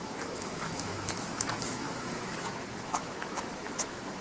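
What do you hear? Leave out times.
Long-haired cat eating soft shredded food from a ceramic bowl: irregular small clicks and smacks of chewing and licking, over a faint steady hiss.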